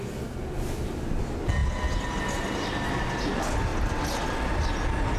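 Street traffic: a heavy low rumble of passing vehicles, with a steady whine that comes in about one and a half seconds in.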